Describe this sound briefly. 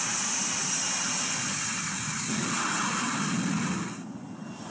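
F-35B fighter jet's engine running at high power on its takeoff run for a short takeoff up a ski-jump ramp.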